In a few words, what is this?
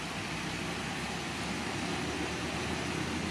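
ambient noise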